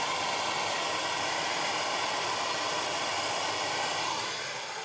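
Bernzomatic TS8000 hand torch burning with a steady, even hiss that eases slightly about four seconds in.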